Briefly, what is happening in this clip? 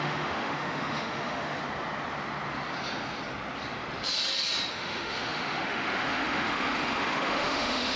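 Road traffic passing on a village main road, a steady rush of engines and tyres that swells as vehicles go by.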